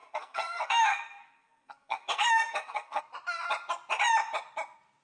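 Birds calling: quick runs of short calls, with three louder, drawn-out calls about a second, two and a half seconds, and four seconds in.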